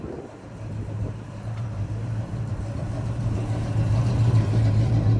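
A Chevrolet Chevelle convertible's engine runs at a low, steady cruising speed as the car drives slowly past. It grows louder about three to four seconds in, as the car comes closest.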